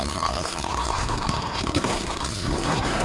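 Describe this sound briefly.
Spinning reel being cranked, its gears giving a soft, steady mechanical whir as a hooked fish is reeled up.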